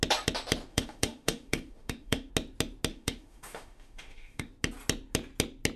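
Mallet striking a Barry King number 2 checkered leather beveler in quick, even taps, about four a second, as the tool is walked along the cut lines of a leather belt to bevel them. The tapping pauses briefly about three seconds in while the tool is repositioned, then carries on.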